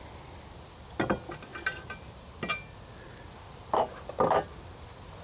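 Cast iron Dutch oven lid and steel lid lifter clinking, several light metallic clinks with brief ringing, then two heavier clanks near the end as the lid is set down on its metal stand.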